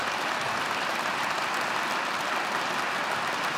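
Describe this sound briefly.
Large concert-hall audience applauding steadily.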